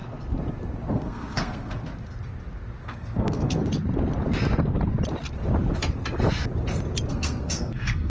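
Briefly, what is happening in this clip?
Wind rumbling on the microphone, with scattered short metallic clicks and clanks of hand tools and climbing gear against the steel tower and dish mount.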